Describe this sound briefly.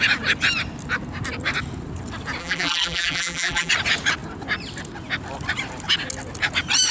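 A mixed flock of black-headed gulls and Canada geese calling over one another.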